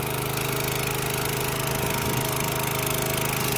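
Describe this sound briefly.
Casorzo two-wheel walking tractor's small engine running steadily under load as its rotating disc plow cuts a furrow through sod.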